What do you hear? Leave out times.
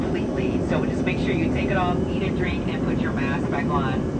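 Steady cabin drone of an Embraer ERJ-135 climbing, its rear-mounted Rolls-Royce AE 3007 turbofans running at climb power close behind the seat, with a voice talking over it.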